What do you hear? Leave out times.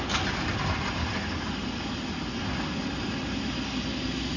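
JCB JS220 tracked excavator's diesel engine running steadily under working load, with the clatter of its steel tracks and hydraulics.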